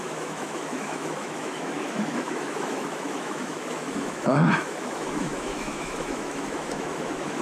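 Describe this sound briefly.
Steady rush of a small creek's flowing water.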